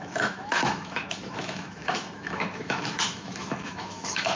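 Dogs gnawing on hard chews: irregular crunches and clicks of teeth on the chews, with the sharpest cracks just under a second in.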